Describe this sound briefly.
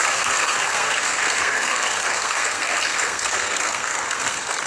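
Applause.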